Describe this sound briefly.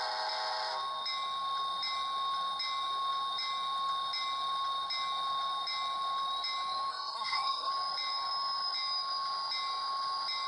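Sound decoder of an HO-scale Metra MP36 model diesel locomotive playing its horn through the model's small speaker.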